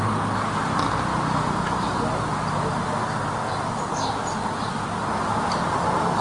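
Steady background noise with a low hum that fades about halfway through, and a few faint, short high chirps.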